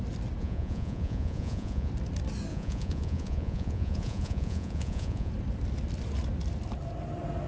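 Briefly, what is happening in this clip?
Low, steady running rumble of an E8 series Shinkansen train, heard from inside the car.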